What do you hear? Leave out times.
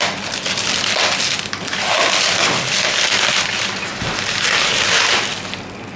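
Plastic packaging film and bubble wrap crinkling and crackling in irregular bursts as hands tear and pull it off a metal part.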